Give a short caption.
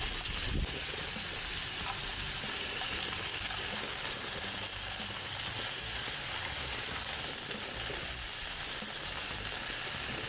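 Thin beef slices sizzling on a hot grill pan as chopsticks turn them, with a few light clicks of the chopsticks on the pan.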